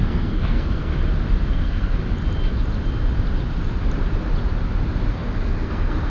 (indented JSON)
{
  "title": "中華路, Dayuan Dist., Taoyuan City - Nobody in the basketball court",
  "date": "2017-08-18 15:55:00",
  "description": "Nobodys basketball court, traffic sound, birds sound, The plane flew through, Binaural recordings, Sony PCM D100+ Soundman OKM II",
  "latitude": "25.07",
  "longitude": "121.20",
  "altitude": "21",
  "timezone": "Asia/Taipei"
}